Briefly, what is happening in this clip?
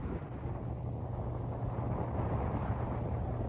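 Motorboat running at speed: a steady low engine hum under heavy wind buffeting on the microphone and the rush of water past the hull, with a few louder gusts.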